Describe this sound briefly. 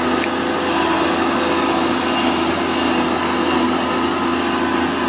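Sunward SWE210 excavator's diesel engine running steadily while the machine works its boom and bucket digging soil.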